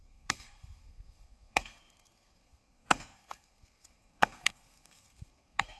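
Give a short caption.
Axe chopping into a standing pine trunk, cutting a notch near its base.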